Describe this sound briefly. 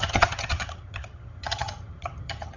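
Typing on a computer keyboard.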